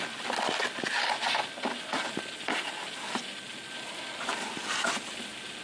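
A cardboard box and its inner tray being handled: scattered rustles, scrapes and light taps, busiest about half a second in, with a sharp tap about four and a half seconds in.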